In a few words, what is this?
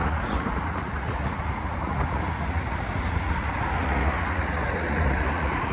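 traffic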